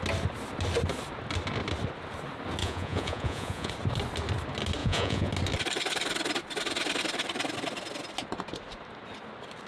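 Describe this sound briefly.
A black plastic drain pipe knocked and scraped as it is worked by hand down through a hole in the wooden floor: a busy run of knocks and rubs.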